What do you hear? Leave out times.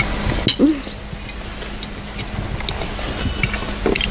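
Scattered light clicks and knocks.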